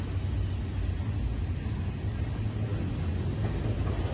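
Freight train's loaded flatcars rolling past: a steady low rumble of steel wheels on the rails.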